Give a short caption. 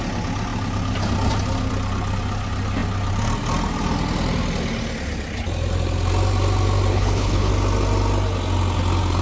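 Diesel engines of a backhoe loader and tractors running, the rumble rising and falling in level as the machines work.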